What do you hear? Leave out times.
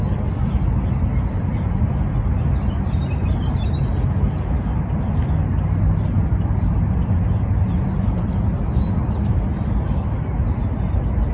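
Birds chirping faintly and off and on over a steady low rumble.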